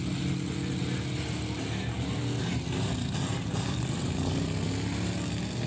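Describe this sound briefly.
Several race trucks' engines running hard together, their pitches rising and falling as they accelerate and lift around the track.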